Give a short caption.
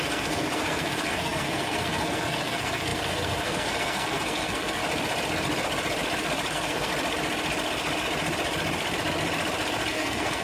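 Brother multi-needle embroidery machine stitching a logo into fabric held in a hoop: the sewing head runs with a steady, fast stitching chatter.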